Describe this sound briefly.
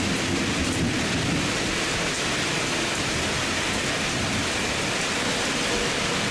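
Heavy rain and wind noise with the low rumble of an Airbus A330's jet engines as it touches down and rolls out on a wet runway.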